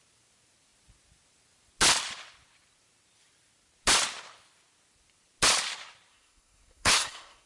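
AR-15 rifle fired four times in slow semi-automatic fire, the shots a second and a half to two seconds apart, each a sharp crack that trails off over about half a second.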